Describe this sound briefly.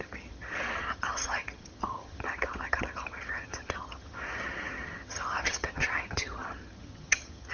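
Whispered speech: a woman whispering at length.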